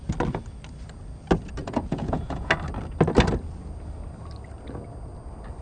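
A cluster of knocks, taps and clatter against a plastic fishing kayak as something is handled in the angler's lap, most of it in a burst from about a half to three and a half seconds in. A steady low rumble runs underneath.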